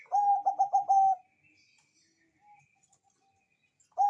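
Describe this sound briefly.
Bangkok-strain zebra dove (perkutut) cooing.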